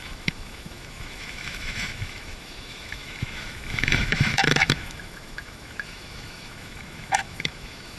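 Rustling and knocking from clothing and gear being handled close to a body-worn camera, with scattered clicks and a louder burst of rustles and knocks about three and a half seconds in.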